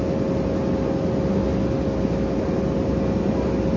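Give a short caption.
Steady mechanical hum with a constant mid-pitched tone over an even rush of noise. It holds unchanged throughout, with a few faint ticks.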